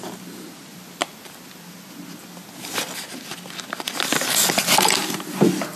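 Clear plastic bag of small metal parts handled: a single click about half a second in, then crinkling plastic with light metallic clicks, loudest about four and a half seconds in.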